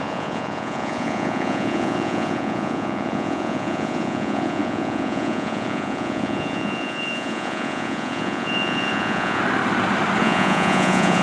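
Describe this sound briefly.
Road traffic passing on a street.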